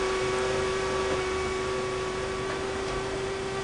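A steady electrical hum, one even tone over a faint hiss, unchanging throughout.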